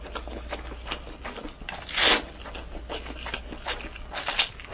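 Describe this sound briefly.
A person chewing raw salmon sashimi: wet mouth sounds and small clicks throughout.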